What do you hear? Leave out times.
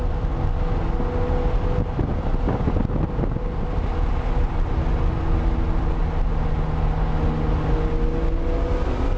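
2005 Pontiac GTO's LS2 V8 being driven hard, heard from inside the car.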